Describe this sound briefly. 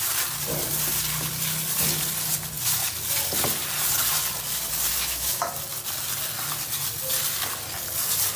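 A gloved hand kneading raw chicken pieces with flour and spices in a stainless-steel bowl: wet squishing and rustling of the plastic glove.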